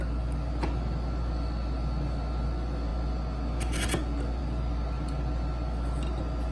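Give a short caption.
A handful of isolated knocks and clicks from wood and hand tools being handled at a workbench.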